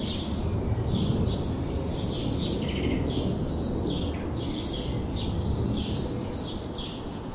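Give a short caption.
Forest ambience of many small birds chirping and calling, short high notes following one another without a break.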